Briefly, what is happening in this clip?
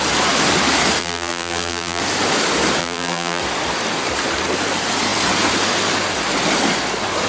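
Small waves lapping and breaking in shallow water.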